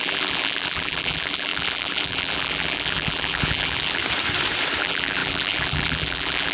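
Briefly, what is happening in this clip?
Chicken pieces with tomatoes and peppers frying in hot oil in a large pot over a wood fire.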